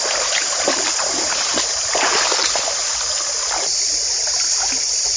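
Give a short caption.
Shallow rocky stream running, with splashes as bare feet wade through the water.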